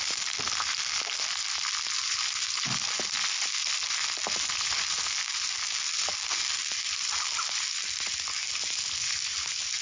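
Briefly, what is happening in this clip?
Onion, garlic and crushed chilli frying in hot oil in a pan, a steady sizzle.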